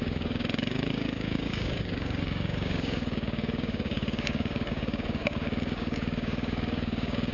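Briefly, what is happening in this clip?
Off-road dirt bike engine running as it is ridden over rough single track, its revs rising and falling again and again as the throttle is worked.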